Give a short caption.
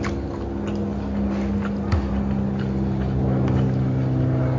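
Close-up chewing and mouth sounds of a person eating rice and squid by hand, with many small wet clicks. A steady low hum, its pitch shifting now and then, runs behind.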